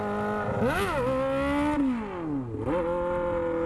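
Honda CB 600F Hornet inline-four engine revving through its aftermarket stainless exhaust: the revs rise sharply about a second in, fall away, then pick up again near three seconds and hold, climbing slowly as the bike is lifted into a wheelie. Wind noise runs underneath.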